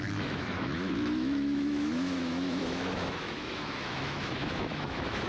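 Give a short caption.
Motocross bike engine under hard acceleration, heard from the rider's helmet.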